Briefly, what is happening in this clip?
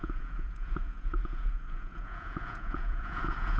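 Skis carving and sliding over snow, heard through a helmet-mounted camera: a steady muffled rush of snow and wind noise with frequent knocks as the skis hit bumps and turn.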